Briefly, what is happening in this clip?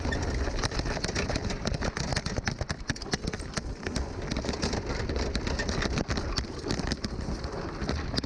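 Unpowered downhill mountain kart running fast over a loose gravel track: a continuous crunching rattle of stones under the wheels and shaking of the kart, with wind buffeting the microphone. No engine is heard.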